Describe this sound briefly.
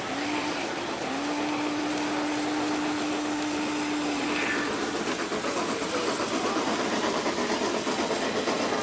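Garden-scale model train sounding its whistle: a steady-pitched blast, a short one.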